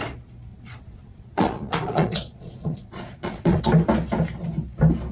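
Handling noises on a work table: a string of light knocks and taps with brief rubbing as wooden boards, map paper and a brush are worked by hand. The sharpest knock comes near the end.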